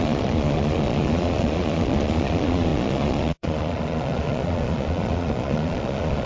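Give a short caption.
Rapids of river water rushing steadily over a weir's spillway, a continuous wash of noise with no break in rhythm.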